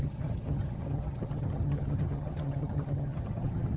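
Wind rumbling on the microphone, with scattered raindrops pattering.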